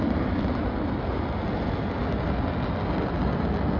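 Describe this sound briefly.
Two Blue Angels Boeing F/A-18 Super Hornet jets passing overhead in formation.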